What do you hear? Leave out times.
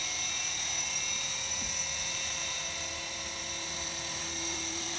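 Align T-Rex 450 SE electric RC helicopter in flight: a high-pitched whine from the brushless motor and gears over the whir of the spinning rotor blades. It shifts in pitch and loudness a couple of times as the helicopter manoeuvres.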